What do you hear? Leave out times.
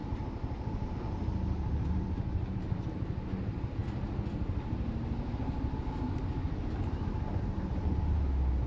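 Motorcycle engine running steadily while riding a rough dirt road, with road and wind noise.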